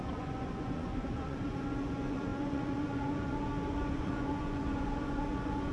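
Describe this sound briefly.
Electric bike motor whining steadily over a constant rushing noise.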